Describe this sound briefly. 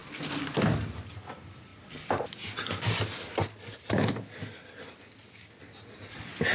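Handling sounds: a freezer door and a cardboard ice cream tub being opened and moved, heard as a string of short clicks and knocks.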